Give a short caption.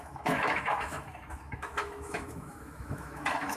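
Hydraulic excavator's diesel engine running steadily while the bucket digs.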